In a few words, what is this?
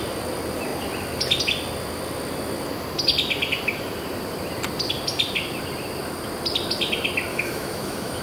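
songbirds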